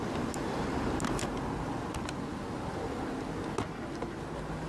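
A few scattered short, sharp clicks and taps over a faint steady outdoor background, with a small cluster about a second in and the loudest single tap about three-quarters of the way through.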